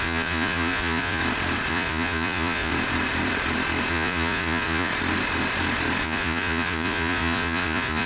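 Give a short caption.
Lifan gas engine on a portable bandsaw mill idling steadily with an even beat.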